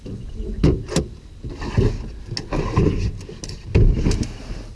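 Handling noise at the back of a car while a hawk travel box is closed up: rustling with several sharp knocks and clicks, the two loudest about a second in and about four seconds in.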